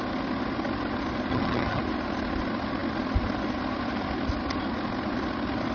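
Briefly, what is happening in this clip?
A steady low hum runs throughout, with a few faint short clicks scattered through it.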